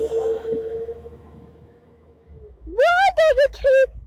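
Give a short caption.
Diesel passenger train pulling away past a station platform.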